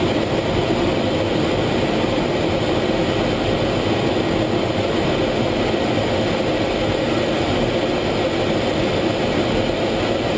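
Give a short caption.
Steady cockpit noise of an F-16 fighter jet in flight: jet engine and airflow heard inside the canopy, an even drone with a constant low hum.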